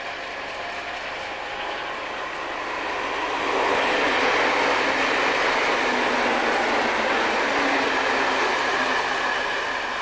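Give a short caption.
Railway coaches rolling on the track: a steady rush of wheel and rail noise that eases off.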